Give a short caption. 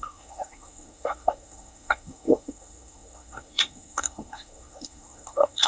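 Close-miked mouth sounds of someone chewing boiled pig's tail: scattered wet smacks and clicks.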